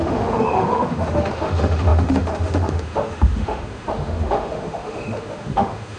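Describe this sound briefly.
Chickens in a straw-bedded barn.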